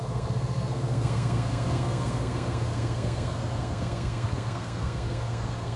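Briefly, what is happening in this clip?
A New Jersey Transit passenger train's locomotive passes close by with a loud, steady low hum.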